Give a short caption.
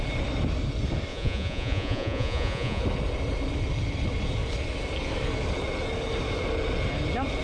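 Schwinn Axum DP mountain bike ridden fast on a sandy dirt trail: steady wind rush on the camera microphone over the rumble of the tyres rolling on sand and dirt.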